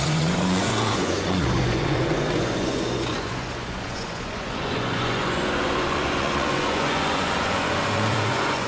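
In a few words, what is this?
off-road vehicle engine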